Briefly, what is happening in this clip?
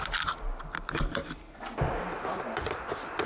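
A run of sharp metallic clicks and clacks from rifle handling: cartridges being pressed one by one into a rifle's detachable box magazine, with the rifle and its parts being worked.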